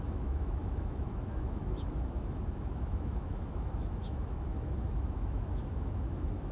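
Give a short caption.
Steady low outdoor rumble, with about five faint, short, high bird chips scattered through it.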